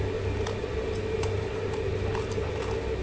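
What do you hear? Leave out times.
A steady machine hum runs throughout, with faint scattered light clicks and taps as zucchini are handled.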